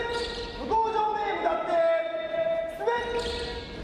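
A voice holding long pitched notes without words, several in turn, each starting with a short upward slide.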